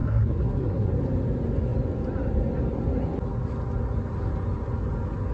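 Steady low outdoor rumble with a faint hum, no distinct events.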